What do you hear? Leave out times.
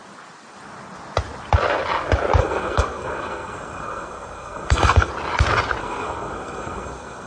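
Shotguns firing.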